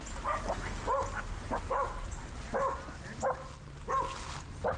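A puppy yipping and whining in a run of about eight short, high-pitched cries, spaced under a second apart.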